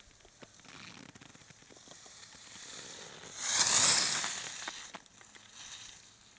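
Alpine skis carving a giant slalom turn on packed snow close by: the edges scrape the snow in a hiss that swells about three and a half seconds in and fades over the next second, with a softer scrape about half a second in.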